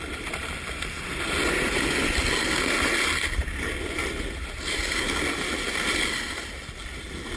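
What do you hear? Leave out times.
Snowboards sliding and carving on packed snow.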